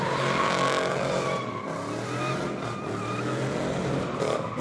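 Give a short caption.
GMC Sierra pickup doing donuts, its engine revving up and falling back over and over while the tyres squeal and skid on the asphalt.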